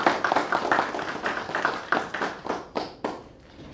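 Small audience clapping, a quick irregular patter of hand claps that stops about three seconds in.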